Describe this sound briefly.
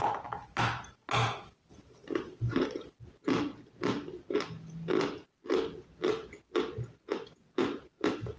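A person biting chunks off a block of medium-hard Volokonovka natural chalk and chewing it, with a muffled, soft crunch.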